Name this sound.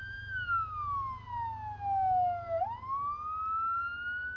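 police siren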